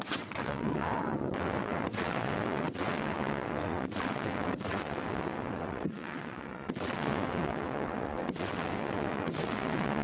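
Volley of muzzle-loading field cannons firing. Sharp bangs come about once a second or faster over a continuous din.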